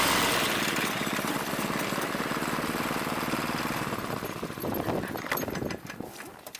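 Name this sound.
go-kart engine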